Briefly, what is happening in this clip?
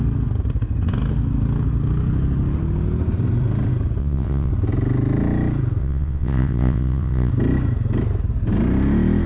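Quad bike (ATV) engine running steadily on a trail ride.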